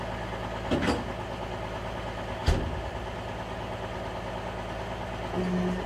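Medium-duty tow truck's engine idling steadily. Two sharp knocks come about a second in and near the middle, and a short low tone sounds near the end.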